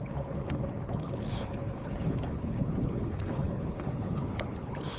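Wind buffeting the microphone on a boat at sea, a steady low rumble, with two short hisses, one about a second in and one near the end.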